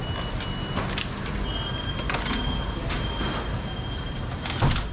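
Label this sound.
knife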